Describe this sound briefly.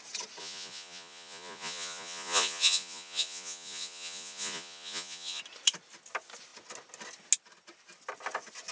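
Plastic stereo wiring-harness connectors and loose wires being handled and plugged together behind a car dashboard: a run of rustling with many sharp plastic clicks and clatters.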